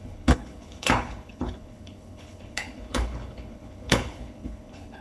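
Pliers knocking against the plastic frame of a vacuum-cleaner HEPA filter, tapping it to break the old filter element loose. There are several sharp knocks at irregular gaps of about half a second to a second.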